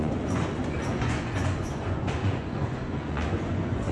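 Ghost-train car rolling along its track: a steady low rumble of the wheels, with irregular clicks and knocks.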